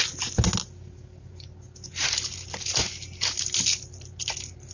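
Crisp lettuce leaves being torn apart by hand, a series of short, irregular crackling rips and rustles. A single thump comes just under a second in, before the tearing starts.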